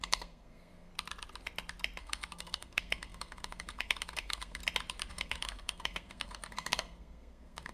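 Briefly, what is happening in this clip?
Fast typing on a 60% mechanical keyboard with a brass plate, lubed and filmed Everglide Dark Jade linear switches and PBT OEM-profile blank keycaps.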